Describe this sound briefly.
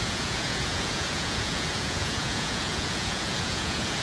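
Loud, steady rushing of a massive surge of muddy floodwater churning down a rocky mountain gorge.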